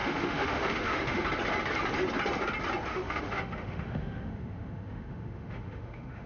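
Freight wagons rolling through a hump marshalling yard: a dense clatter of steel wheels on rails, made up of many quick clicks, which fades away after about three and a half seconds.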